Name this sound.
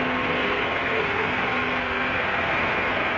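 rivet gun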